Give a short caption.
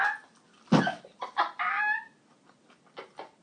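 Dog making a whiny begging noise for food.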